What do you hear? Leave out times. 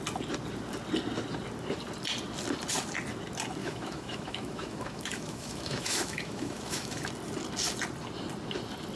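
Corn on the cob being bitten and chewed, the kernels giving irregular crisp crunches and pops as they are stripped off the cob.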